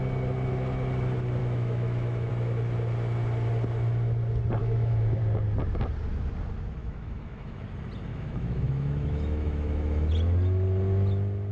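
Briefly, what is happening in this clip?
Small boat's outboard motor running under way.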